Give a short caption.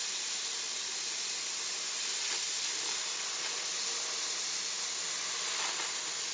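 Handheld plasma cutter cutting sheet metal freehand: the arc and air jet give a loud, steady hiss.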